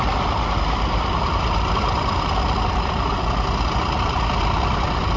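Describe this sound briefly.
Class 37 diesel locomotive's English Electric V12 engine running as it approaches hauling a train of tank wagons.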